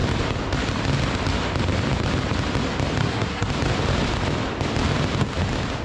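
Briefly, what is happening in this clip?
Kerala festival fireworks (vedikkettu): a continuous, rapid barrage of firecracker bangs with aerial shells bursting overhead.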